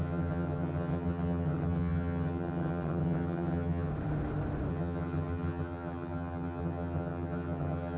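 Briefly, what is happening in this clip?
Loud engine of an INEX Legends race car, a motorcycle engine, running steadily as heard from inside the cockpit, its pitch holding nearly constant.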